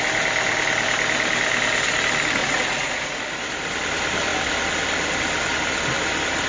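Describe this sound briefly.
Band sawmill running, its blade cutting through hard acacia wood with a steady high whine over the constant drone of the mill's drive.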